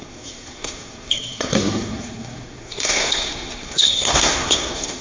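Badminton rally: racket strings popping sharply against the shuttlecock, with sneakers squeaking and footsteps on the hall's court floor between hits.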